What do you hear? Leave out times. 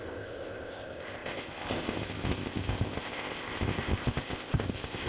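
Stick welding arc from a 2.0 mm rod at about 50 amps on thin steel square tube.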